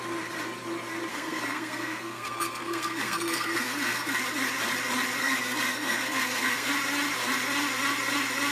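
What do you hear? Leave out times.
Large hole saw in a drill press at its slowest speed cutting through quarter-inch steel plate.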